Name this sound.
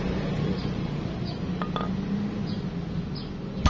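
steel rod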